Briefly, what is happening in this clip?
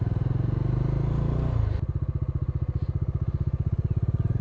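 Kawasaki motorcycle engine running at low speed as the bike is ridden slowly into a parking area, a steady throb.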